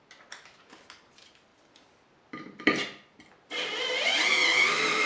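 A few light clicks and knocks of parts being handled, then, near the end, a small handheld electric tool starts suddenly and runs steadily with a motor whine that rises briefly as it gets going.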